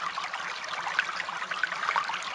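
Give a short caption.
Steady trickling, running water, like a small stream, with a constant fine bubbling and crackle.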